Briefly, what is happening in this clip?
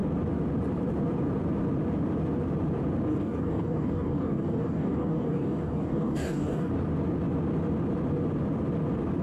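Steady in-cabin drone of an Airbus A320-216 in flight, heard from a window seat over the wing: its CFM56 turbofan engines and the rush of air along the fuselage.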